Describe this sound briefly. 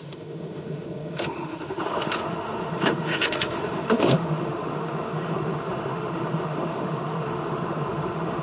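Ford 6.0 Power Stroke V8 turbo diesel heard from inside the cab: a few sharp clicks.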